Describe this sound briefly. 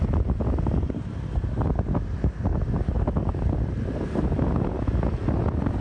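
Wind buffeting the microphone: a loud, uneven low rumble in gusts.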